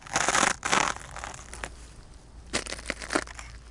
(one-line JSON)
{"title": "lichens on stones, Portugal - lichens on stones", "date": "2012-07-19 16:30:00", "latitude": "40.85", "longitude": "-8.19", "altitude": "1050", "timezone": "Europe/Lisbon"}